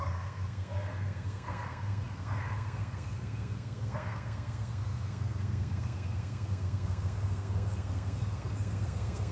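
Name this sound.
outdoor ambience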